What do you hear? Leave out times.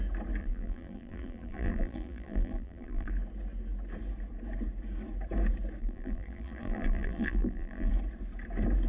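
Strong wind rumbling on a GoPro camera's microphone, with irregular slaps and splashes of choppy water against a boat's hull.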